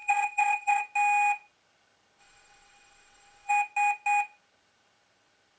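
Morse-code beeps from a microcontroller's small speaker: four short beeps and one longer one, then after a pause of about two seconds three more short beeps, all at the same steady pitch. It is one microcontroller sending an address or letter code to its neighbour in the chain.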